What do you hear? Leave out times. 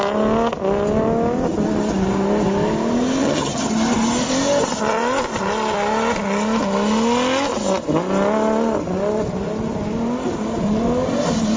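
Nissan Silvia S14 drift car's engine revving hard.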